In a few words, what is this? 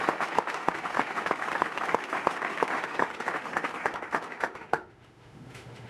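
applause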